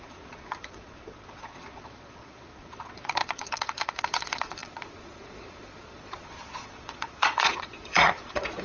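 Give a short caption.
Sharp plastic-and-metal clicks and clatter as a screwdriver pries AAA batteries out of a Nerf Recon tactical light's battery compartment. A quick run of faint rattling comes first.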